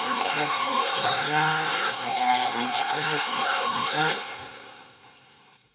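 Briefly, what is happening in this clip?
NW258 two-stroke petrol chainsaw cutting into a tree trunk, its engine pitch rising and falling again and again as the throttle is worked.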